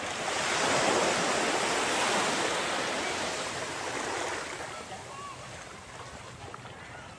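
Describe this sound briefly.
Ocean surf.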